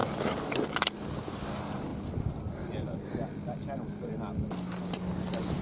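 A steady low engine hum in the background, growing a little stronger near the end, with a few sharp clicks of stones and gravel being moved underfoot or by hand.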